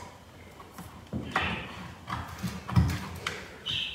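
A few faint taps and knocks as scissors and a stencil are handled against a plastic wheelie bin, the loudest about three seconds in, with a brief high metallic sound from the scissors near the end.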